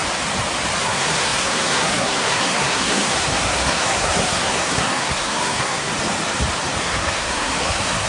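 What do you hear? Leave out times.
Large waves on Lake Michigan breaking and washing up a sandy beach in a steady rush.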